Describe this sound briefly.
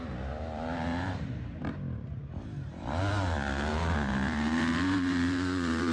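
Four-stroke dirt bike engine revving hard under load on a hillclimb, its pitch rising and falling with the throttle.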